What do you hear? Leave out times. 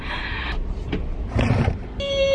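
Bus engine running, heard from the driver's seat inside the cab.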